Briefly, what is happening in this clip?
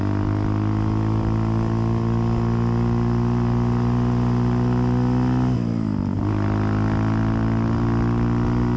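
Dirt bike engine pulling hard at high revs under the rider, its note climbing slowly in each gear and dipping sharply a few times as gears change.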